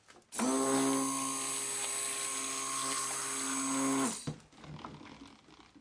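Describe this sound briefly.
Immersion (stick) blender pulsed in a plastic jug of cold-process soap batter: a steady motor hum in five bursts.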